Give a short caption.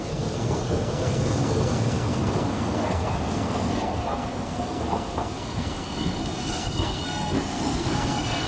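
Hiroshima Electric Railway 1000-series PICCOLO articulated tram running through an S-curve, its wheels squealing against the rails in high steady tones over a constant rumble.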